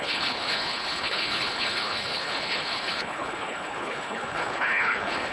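Night-time forest ambience picked up by a trail camera: a steady hiss and a steady high tone, a high pulsing chirr through the first half, and one short wavering animal call about four and a half seconds in.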